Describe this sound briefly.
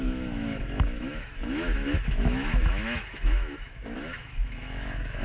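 Dirt bike engine revving up and down again and again as the throttle is worked over rocky ground, with scattered knocks and clatter from the bike striking rock.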